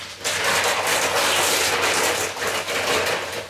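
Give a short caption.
Plastic water bottles being handled and gathered up.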